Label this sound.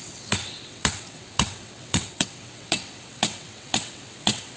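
hatchet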